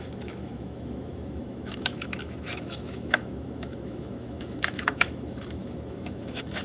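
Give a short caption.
Plastic blister packaging of a boxed diecast toy car being torn open and crinkled.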